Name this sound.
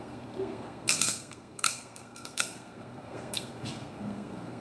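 crab shell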